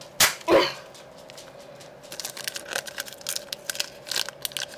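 Two sharp knocks about a third of a second apart near the start, then the foil wrapper of a trading-card booster pack crinkling as it is handled.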